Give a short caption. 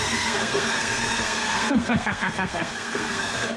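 Electric motor and gears of a 1/10-scale Radio Shack Acura RSX remote-control car whining steadily as it drives.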